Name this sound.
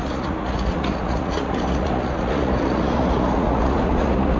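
vehicle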